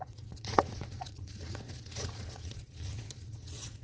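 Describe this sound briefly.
Helmeted guineafowl pecking seed off the top of a wooden stump: irregular quick beak taps on the wood and crunching of seed.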